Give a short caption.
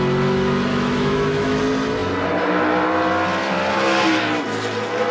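2021 Toyota Camry ARCA stock car's V8 engine running at speed on the track.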